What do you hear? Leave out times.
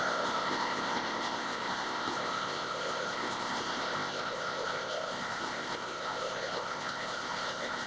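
Dodge Stratus 2.0 engine idling steadily, with the misfire apparently gone after a leaking spark plug wire was wrapped in electrical tape.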